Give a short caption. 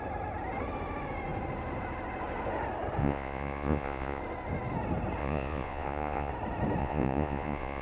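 Suzuki V-Strom 1000's V-twin engine running at low speed.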